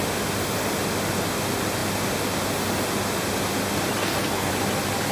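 Steady low hiss of room tone, with a faint thin high whine running underneath and no distinct sounds.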